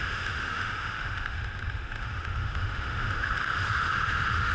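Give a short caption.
Wind rushing over a parachutist's action-camera microphone during descent under an open canopy: a steady low buffeting with a hissing band that swells and eases several times, settling a little quieter late on.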